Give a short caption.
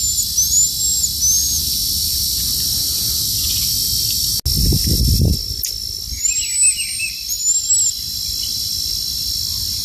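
Steady high insect drone with a few short, high, curved chirps, two groups of them. Four sharp clicks stand out.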